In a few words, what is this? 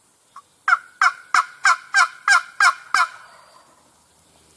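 turkey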